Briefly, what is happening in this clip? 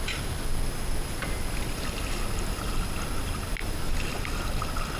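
Water trickling and splashing softly around a small boat's hull, with a low wind rumble on the microphone and a few light knocks.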